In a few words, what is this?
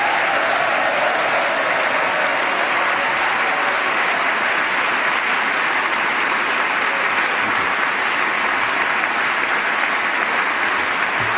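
applause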